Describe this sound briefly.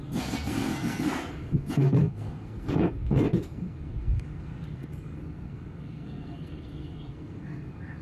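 Metal parts of a truck power take-off clinking and knocking as they are handled and fitted into the cast housing. The sharp clicks come at irregular moments.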